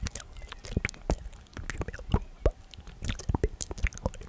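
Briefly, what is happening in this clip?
Inaudible whispering very close to the microphone: a dense, irregular run of wet mouth clicks and lip smacks, with a faint murmur of breathy voice now and then.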